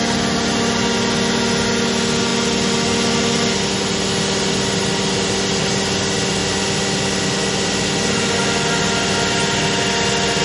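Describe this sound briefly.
Techno LCX CNC router running a carving job: the HSD electro spindle cuts MDF with a V-bit, a steady machine hum carrying a few even tones that shift slightly now and then as the tool moves along the cut.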